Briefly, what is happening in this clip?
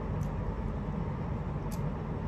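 Steady low background hum, with a few faint clicks from handling a small phone and its SIM card.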